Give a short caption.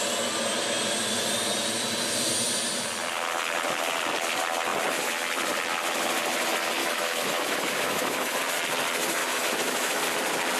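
Light turbine helicopter with a two-bladed main rotor.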